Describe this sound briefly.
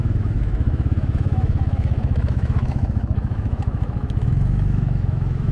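A motor vehicle engine running close by.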